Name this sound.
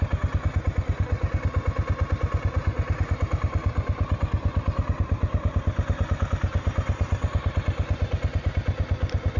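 motorcycle engine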